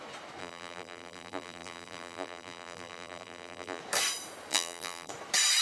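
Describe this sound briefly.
DB Schenker freight train passing close by, its wheels clicking over rail joints over a steady rumble.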